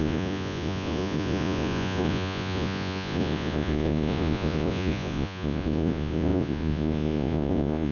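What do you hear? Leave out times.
Dense motorbike traffic heard from among the riders: many small engines running and tyre noise, with uneven wind buffeting on the microphone.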